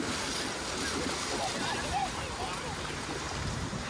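Small surf waves washing through shallow water, with wind rumbling on the microphone.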